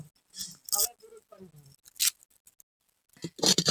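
Hand food-preparation noises: a few short, crisp scrapes and rustles a second or so apart, then a louder burst of splashing and rubbing near the end as hands work in a small steel bowl of water.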